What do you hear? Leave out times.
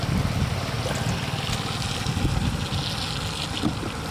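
Shallow muddy water trickling and splashing as catfish thrash and are grabbed by hand, with scattered small splashes over a steady low rumble.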